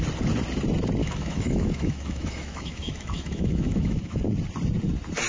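Low, uneven rumbling of wind buffeting the microphone, ending with a single sharp shot from the hunter's gun, fired at the pigeons on the rooftop.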